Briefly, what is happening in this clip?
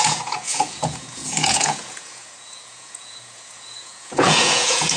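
Scratchy scraping and small clicks of a hand tool worked against the threads of a radiator valve fitting.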